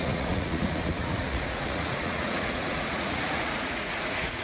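Small waves breaking and washing over the shallows: a steady rush of surf.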